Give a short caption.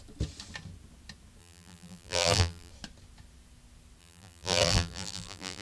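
A sliding-blade paper trimmer cutting thin strips off cardstock and patterned-paper card panels.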